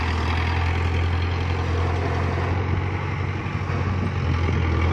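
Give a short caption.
Heavy diesel engine running steadily at low speed.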